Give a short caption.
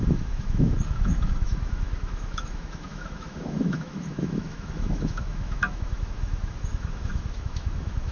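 European goldfinches feeding at a metal mesh seed feeder: scattered light clicks and taps of beaks on the mesh and seed, with short high chirps, over a steady low rumble.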